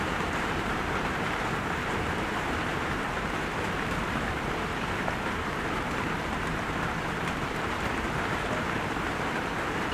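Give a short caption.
Light rain falling steadily, an even hiss without a break.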